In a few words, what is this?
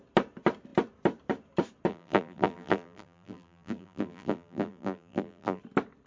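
mortar and pestle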